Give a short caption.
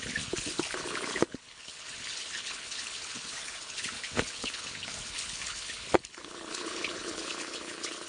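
Spring water trickling from a small spout into a puddle below, a steady splashing with a few sharp clicks.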